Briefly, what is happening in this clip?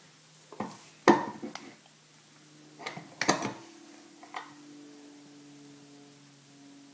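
Hand-operated table-top snap press setting a metal grommet through fabric: sharp metal knocks and clacks from the ram and die.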